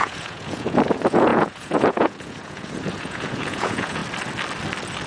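Three-wheel dryland rig rolling fast over a paved path behind two running dogs, with wind buffeting the microphone. Loud gusts of wind noise come in the first two seconds, then a steadier rolling rush.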